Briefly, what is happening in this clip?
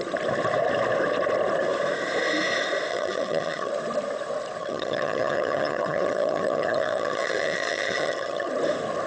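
Scuba diver breathing through a regulator underwater.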